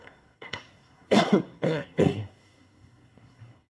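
A person coughing three times in quick succession, a little over a second in.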